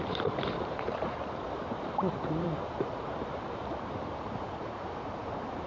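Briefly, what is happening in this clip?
Shallow river water flowing and lapping close to the microphone, a steady rush of water noise.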